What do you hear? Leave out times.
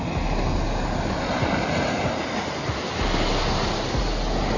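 Sea surf washing onto a beach, a steady rushing noise, with wind buffeting the microphone in low rumbles.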